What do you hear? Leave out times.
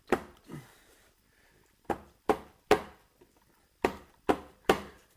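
Wood-grain wall panel being knocked into place, a dozen or so sharp knocks in irregular groups of two or three. The panel is a tight fit and goes in only with difficulty.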